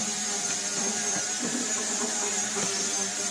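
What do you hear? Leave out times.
Wooden strips knocking as they are handled.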